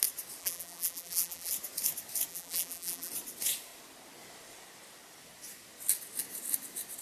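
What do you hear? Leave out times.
Long fingernails scratching a dandruff-flaked scalp through the hair.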